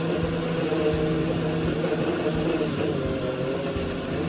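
Electric countertop blender running at steady speed, blending an avocado shake, with a constant motor hum and a slightly wavering whine.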